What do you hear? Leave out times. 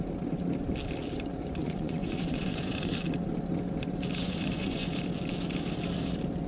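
Boat's outboard motor running as a steady low hum.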